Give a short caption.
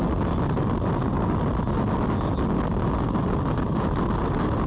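Motorcycle cruising at highway speed: steady, loud wind rush over the bike-mounted microphone with engine and road noise underneath.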